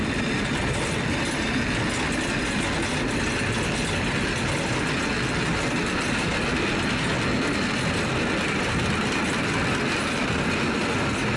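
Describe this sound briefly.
Water-balanced funicular car running down its steep track: a steady rumble and rattle of the wheels on the rails.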